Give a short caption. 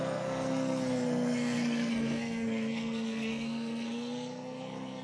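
Ford Super Duty pickup's engine revved hard and held at high revs through a burnout, rear tyres spinning and smoking.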